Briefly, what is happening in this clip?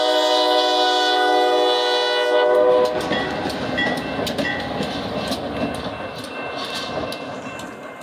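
GE B23-7R diesel locomotives sounding their air horn in the grade-crossing pattern, long, long, short, long, while a crossing signal bell rings steadily. After the last blast the locomotives rumble past and fade.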